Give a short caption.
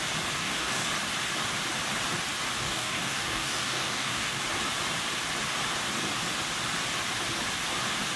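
Waterfall pouring down a rock face: a steady, unbroken rush of falling water with a strong hiss.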